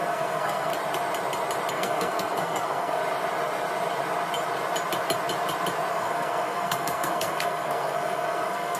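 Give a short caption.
Steady hiss of a propane gas forge burner.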